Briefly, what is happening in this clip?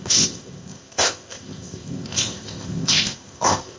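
Close-up mouth sounds of a person eating rice and chicken curry by hand.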